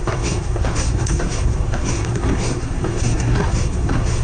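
Black adjustment knob being turned by hand as it is screwed down tight onto a brass pressure washer unloader valve: faint rubbing and clicking, about twice a second, over a steady low hum.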